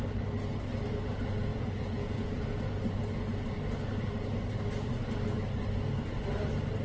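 A machine running steadily: a constant low hum with a few steady tones above it.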